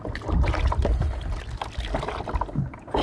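Water splashing and sloshing in a plastic washing basin as glasses and dishes are washed by hand, with small irregular knocks and clinks.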